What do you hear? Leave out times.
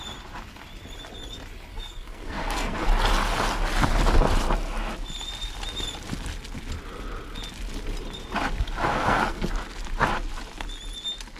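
Mountain bike riding down a dry dirt singletrack: tyres rolling and crunching over dirt and fallen dry leaves, with the bike rattling and knocking over small bumps.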